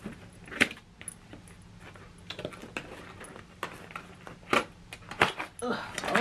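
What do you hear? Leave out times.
A cardboard box being handled and opened by hand: a series of separate sharp taps and clicks of cardboard, with metal bracelets and rings jangling.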